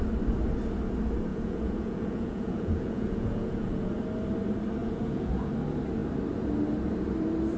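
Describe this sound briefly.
Tram running along its track, heard from inside the car: a steady rumble of wheels on rails, with the traction motors' whine rising in pitch as it speeds up and falling again as it slows.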